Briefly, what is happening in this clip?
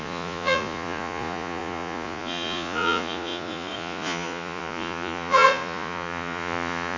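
Road traffic with vehicle horns honking.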